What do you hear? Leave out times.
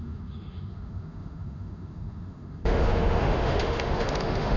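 A bird calls in two bouts of short, quick downslurred chirps over a low, steady background.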